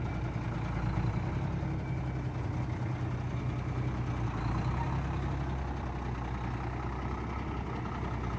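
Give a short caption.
Seddon Atkinson Strato 380 lorry's diesel engine running at low revs as the tractor unit manoeuvres slowly in reverse.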